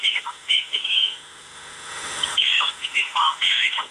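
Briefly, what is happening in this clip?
A person talking almost without pause. The voice sounds thin and tinny, lacking low tones, like speech heard over a phone line.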